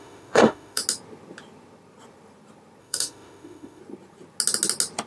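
Computer mouse clicking a few separate times, then a quick run of about eight clicks near the end, as buttons in a web page editor are selected.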